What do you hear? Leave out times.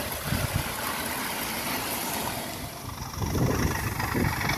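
Large-scale model trains rolling along garden-railway track, a steady mechanical rumble.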